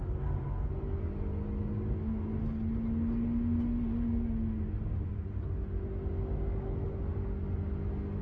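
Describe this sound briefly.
Turbocharged Mazda MX-5's four-cylinder engine pulling hard at high revs on a fast lap.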